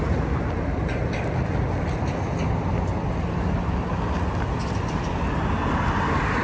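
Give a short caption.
City street traffic.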